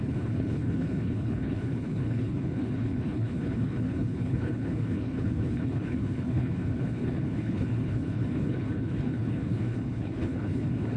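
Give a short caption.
Jet airliner's turbofan engines heard from inside the cabin by the wing: a loud, steady rush of engine and airflow noise, heaviest in a low hum, with a faint steady whine on top.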